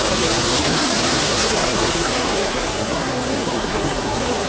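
Ocean surf breaking and washing up the beach in a steady rush, with some wind buffeting the microphone.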